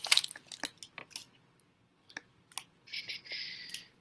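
Trading cards being handled and flicked through: a scatter of small clicks and taps, then a brief rasp of card sliding against card a little after three seconds in.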